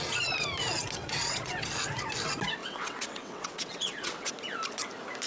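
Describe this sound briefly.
Trowel work on wet cement: a steel trowel scraping and clicking as mortar is laid along the bowl's rim.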